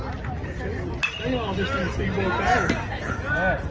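A metal baseball bat hitting a pitched ball about a second in: one sharp ping with a short ring, the loudest sound here, over spectators' voices and chatter.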